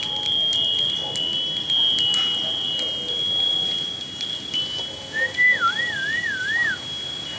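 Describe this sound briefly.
Hanging wind chime of three metal bells ringing in the breeze.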